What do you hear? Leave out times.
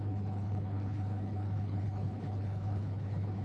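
Electric train running steadily, heard from inside the driver's cab: an even running drone with a constant low hum and a thin steady whine over it.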